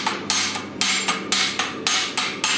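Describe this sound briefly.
Hand hammer striking a handled cross-peen top tool held on a hot steel lantern backplate, stamping a starburst pattern into the plate.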